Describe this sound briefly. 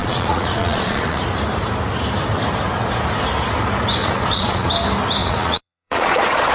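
River water rushing steadily, cut abruptly with two quieter stretches where small birds chirp over and over in short high notes.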